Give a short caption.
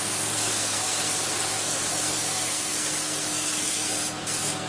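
Air spray gun hissing as it lays a colour coat of paint on car body panels, the hiss breaking off briefly several times, over a steady low hum.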